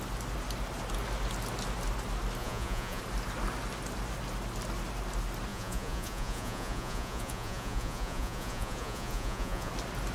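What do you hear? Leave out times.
Steady rain falling, an even hiss with scattered drop ticks. Underneath run low, steady sine-like tones (the video lists 55 Hz, 117 Hz and 221 Hz among its frequencies).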